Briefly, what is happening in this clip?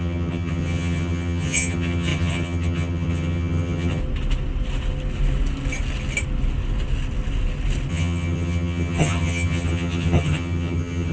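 Passenger train running at speed, heard from inside the carriage: a steady low rumble of wheels on rails, with occasional sharp clicks and rattles from the car.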